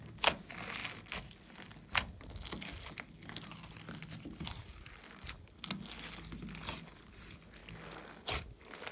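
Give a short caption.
Slime ASMR handling: sharp plastic clicks and short scraping rasps as plastic pencil-shaped containers and small plastic flower beads are handled over a tray of slime.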